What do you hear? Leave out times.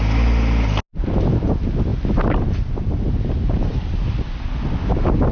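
Bobcat micro excavator's engine running steadily while digging a footing trench.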